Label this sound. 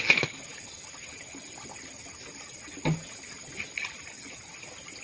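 water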